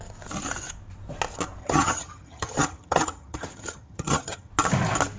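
Steel-on-steel clinks and scrapes as grated paneer and chopped onion are scraped off a stainless steel plate into a stainless steel bowl: a run of short sharp clicks and scraping noises in quick clusters.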